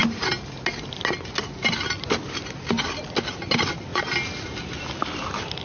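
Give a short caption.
Hands rummaging through dry grass, soil and loose stones.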